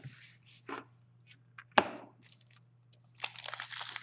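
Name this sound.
card pack wrapper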